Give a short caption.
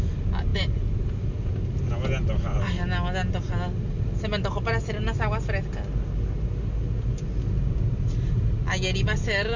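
Steady low rumble of a car's engine and tyres heard from inside the cabin while driving on a city street, with a few stretches of quiet talking.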